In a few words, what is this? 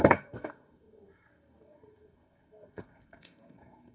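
pliers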